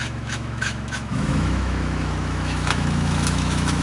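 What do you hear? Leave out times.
An engine hums steadily under scattered metal clinks and taps.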